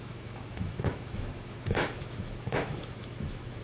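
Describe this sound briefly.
Punch needle stabbing yarn through fabric stretched on a frame.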